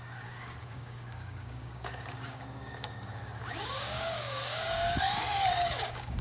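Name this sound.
RC car motor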